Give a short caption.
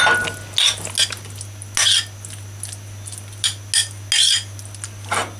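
Spoon clinking and scraping against a ceramic bowl and plate as potato salad is spooned out onto the plate.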